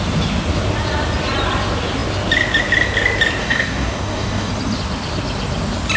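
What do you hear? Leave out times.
Black woodpecker nestling at the nest hole giving repeated begging calls.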